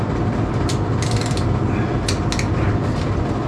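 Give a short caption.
Scattered creaks and clicks as a torque wrench slowly turns a Dana 36 limited-slip differential by its axle shaft at about 150 ft-lb, the posi clutches just barely slipping. A steady low hum runs underneath.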